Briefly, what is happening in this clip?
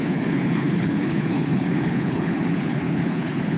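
Freight train of rail tank wagons rolling past: a steady rumble of wheels on the rails.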